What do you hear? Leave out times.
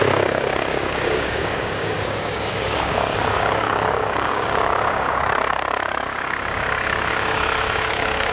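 Airbus H145 D3 helicopter hovering and manoeuvring low to land: a steady rotor beat with the whine of its twin turboshaft engines and Fenestron tail rotor. The sound swells and fades as the machine turns.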